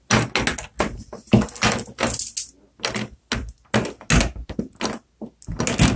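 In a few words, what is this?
phone handling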